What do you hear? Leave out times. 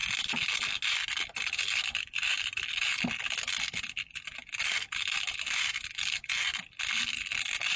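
A 5x5 Rubik's Cube's plastic layers being twisted quickly by hand, giving a fast, continuous run of scraping clicks.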